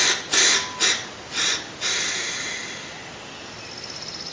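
Compressed air hissing from an air-compressor blow nozzle: a blast dying away at the start, three short puffs, then a longer hiss that fades out. Near the end a faint, high, pulsing whir begins.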